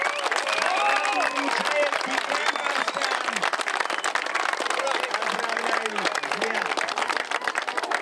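A crowd applauding, clapping steadily, with scattered voices among the clapping.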